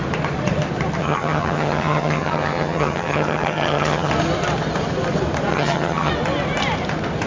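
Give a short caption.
Indistinct voices of players and staff calling out and talking across an open football pitch, heard from a distance, over a steady low hum.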